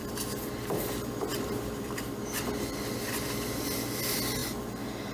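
Paper rustling and rubbing as a small graph-paper memo book is handled and closed, with two light clicks, one at the start and one about half a second in.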